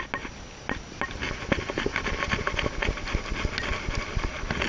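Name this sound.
fishing reel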